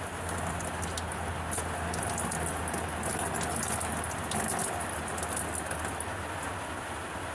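Steady rain falling, with a run of sharp drips and small splashes of water in the middle.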